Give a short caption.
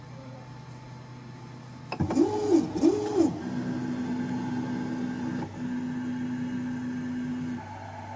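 Ender 3 Pro 3D printer, driven by a BigTreeTech SKR Mini E3 v1.2 board, starting a print.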